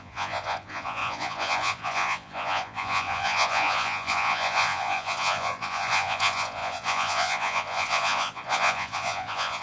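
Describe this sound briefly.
A flock of flamingos honking.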